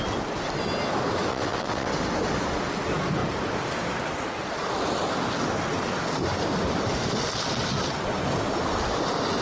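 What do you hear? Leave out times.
Sea waves washing and breaking against rocks, the surf swelling and easing off a few times.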